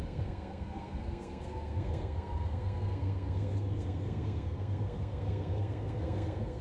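Electric tram running along its track: a steady low hum with wheel-on-rail noise, growing louder about two seconds in.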